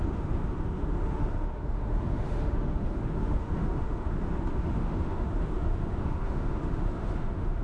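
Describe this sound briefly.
KTM motorcycle engine running at a steady cruise while riding, under heavy low wind rumble on the action camera.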